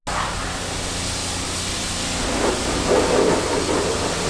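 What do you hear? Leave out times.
Steady hiss over a low machine hum.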